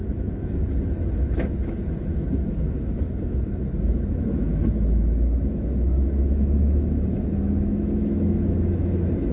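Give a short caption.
Car engine and tyre rumble heard from inside the cabin while driving, a steady low drone whose engine pitch rises and falls a few times as the car speeds up and slows, with a few faint clicks.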